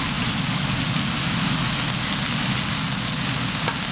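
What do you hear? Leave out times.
Beef patties and onions sizzling steadily on a flat-top griddle, over a steady low hum, with a couple of faint clicks.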